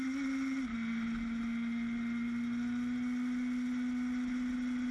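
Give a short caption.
Sportbike engine heard from a camera mounted on the motorcycle at racing speed.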